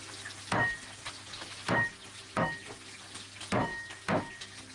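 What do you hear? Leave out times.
Fish pieces sizzling as they fry in a pan.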